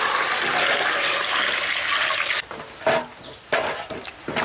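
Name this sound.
water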